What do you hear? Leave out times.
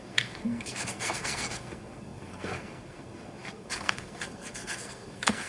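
Paintbrush rubbing across rough-grained handmade watercolour paper in a few short strokes, with pauses between them.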